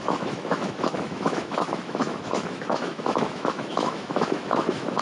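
A horse's hooves striking a dirt and gravel track in steady hoofbeats, about three a second.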